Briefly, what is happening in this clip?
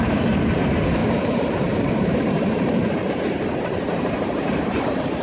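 CN freight train cars, including empty centerbeam flatcars, rolling past close by with a steady noise of steel wheels on the rails.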